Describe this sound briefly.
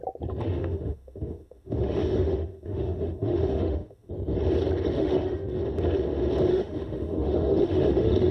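Muffled scraping and rumbling of a magnet-mounted GoPro in its waterproof housing as it is dragged underwater along a sandy, stony riverbed.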